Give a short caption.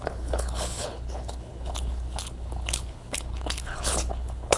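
Close-miked eating: a person chewing mouthfuls of chicken and fried rice eaten by hand, a dense run of short wet mouth clicks and smacks, over a steady low hum.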